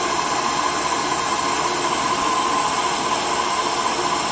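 CNC lathe running steadily through a G71 roughing cycle, with an even hiss and a thin steady whine from the spindle drive.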